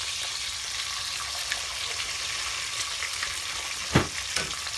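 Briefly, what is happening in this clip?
Eggs frying in hot oil in an aluminium pan, a steady sizzle with a few sharp taps.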